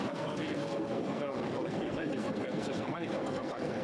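A man talking over loud, steady vehicle and street noise, with a steady hum held through most of it.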